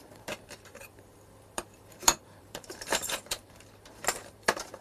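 Small hard craft pieces, beads and fish-shaped charms, clicking and clinking against each other as they are rummaged through and picked out of a storage box. The clicks come one by one at irregular intervals, loudest at about two seconds in and again near the end.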